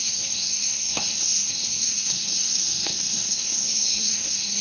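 Steady, high-pitched drone of insects in the forest, with a few faint soft clicks over it.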